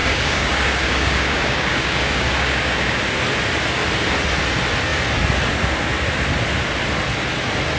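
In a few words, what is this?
pool overflow gutter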